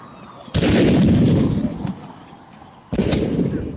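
Aerial fireworks shells bursting: two loud booms, about a second in and again a little after three seconds, each fading away over about a second, with faint crackling between them.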